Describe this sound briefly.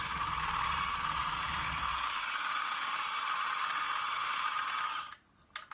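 Small electric drive motor in a 1/16-scale Bruder John Deere 9620RX rear track unit, converted to RC, whirring as it runs the rubber track on a bench test.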